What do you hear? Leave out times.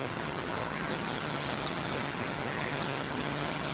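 Steady city traffic noise, a continuous hum of road vehicles.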